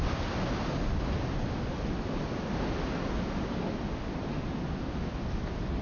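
Wind on an exposed microphone: a steady rushing hiss with low rumbling gusts of buffeting, strongest at the start and again near the end.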